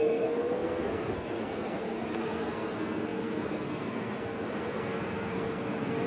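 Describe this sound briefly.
Jet airliner engines running with a dense rush and a steady high whine.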